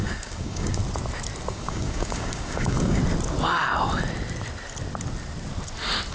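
Footsteps crunching through fresh snow at a walking pace, with one short vocal sound a little past the middle.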